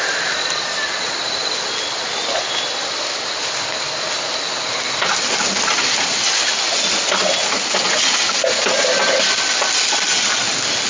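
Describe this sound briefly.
Insects droning steadily, with a few short bird chirps.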